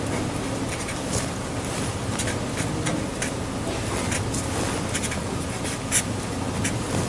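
Pen writing on paper: a run of short, irregular scratches and taps as the strokes are made, over a steady low hum.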